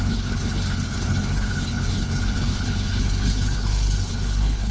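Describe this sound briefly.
Honda Valkyrie's 1520 cc flat-six engine idling steadily while its six carburetors are being synchronised.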